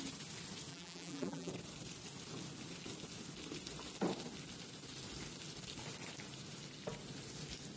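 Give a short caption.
Steady rain falling on a concrete balcony, an even hiss, with a few brief knocks scattered through it.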